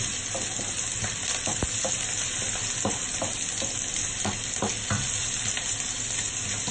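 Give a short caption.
Diced onion sizzling in hot oil in a frying pan, with a steady hiss. A wooden spatula stirs it, scraping the pan and knocking against it in irregular taps.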